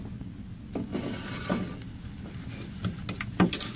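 Handling noises on a wooden desk: light knocks, rubbing and a few sharp clicks as things are moved about and a metal canister is picked up.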